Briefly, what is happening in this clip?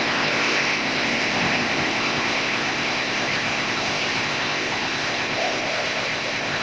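Cereal-hoop extrusion production line machinery running: a continuous rushing roar of fans, drums and conveyors with a thin, steady high whine on top.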